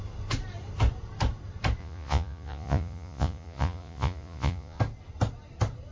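Chinese cleaver chopping roast meat on a thick round wooden chopping block: about thirteen steady, evenly spaced chops, a little over two a second, each a sharp knock with a heavy thud from the block, stopping shortly before the end.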